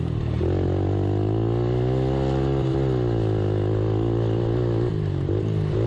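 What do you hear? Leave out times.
Race ATV engine revving hard and falling back over and over.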